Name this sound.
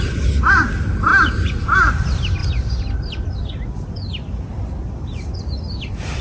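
crow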